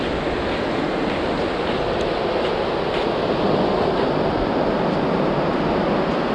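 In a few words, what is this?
ocean surf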